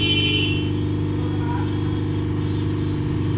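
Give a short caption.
A steady low hum made of several fixed tones.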